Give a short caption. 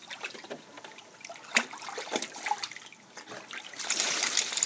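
Water splashing and sloshing in a plastic kiddie pool as a terrier paddles through it, with a garden hose trickling into the water. The splashing comes in irregular surges.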